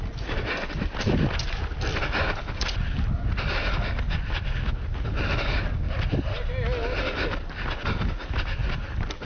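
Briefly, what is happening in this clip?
Wind buffeting the microphone of a camera carried by a runner during a road race, with the runner's footfalls as short knocks throughout.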